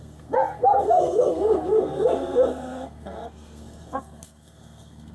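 An animal calling: a quick run of about eight short notes, each rising and falling in pitch, lasting about two seconds and starting about half a second in.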